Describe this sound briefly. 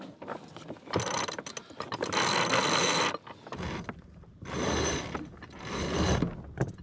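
A Lewmar 46 self-tailing sheet winch ratchets on its pawls as the sheet is brought in after a tack. It goes in several spells.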